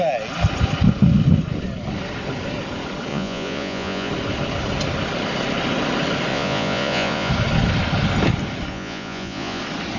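A motor vehicle running on the road, with low rumbles about a second in and again near the end, and indistinct voices.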